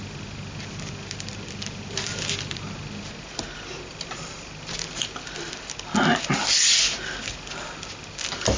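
Soft rustles and small taps of cardstock pieces being pressed and moved by hand on a craft mat, with a louder short rustle about six seconds in.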